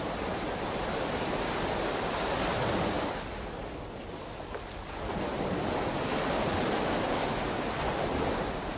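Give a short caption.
Ocean surf: waves breaking and washing in.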